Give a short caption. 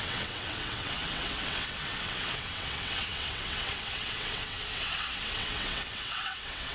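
Cessna 172P's four-cylinder Lycoming engine and propeller running at reduced power on final approach, heard from inside the cockpit, the pitch shifting a little as the power is adjusted.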